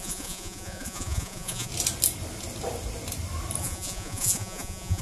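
Honda Supra X 125/Karisma engine cam chain clinking as it is fed by hand into the crankcase onto the crankshaft: a scatter of small, sharp metallic clicks, the loudest about two seconds in and again past four seconds.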